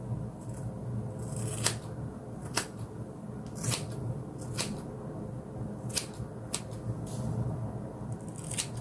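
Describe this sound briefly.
Scissors snipping through long hair as she trims her own fringe.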